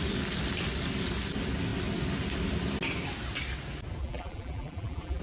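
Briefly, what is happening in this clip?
Stir-frying in a large steel wok: oil and food sizzling in surges as ingredients go in and are tossed, with the ladle and spatula clicking and scraping against the wok, over a steady low rumble.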